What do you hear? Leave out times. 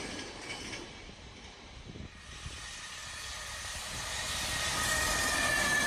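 Long JR Freight container train passing at speed, its wagon wheels clattering over rail joints in a steady rhythm.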